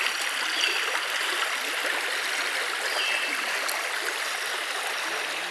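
Shallow rocky forest river rushing and splashing steadily over stones.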